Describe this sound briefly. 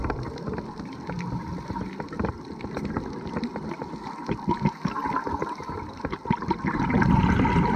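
Scuba diver's regulator breathing heard underwater: a short hiss on each inhale and a low gurgling rush of exhaled bubbles, repeating over several slow breaths, with a faint steady hum underneath.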